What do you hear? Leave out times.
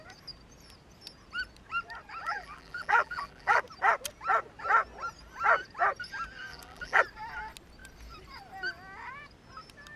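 Sled dogs barking and yipping in repeated bursts of quick calls, with wavering whines in the lulls between.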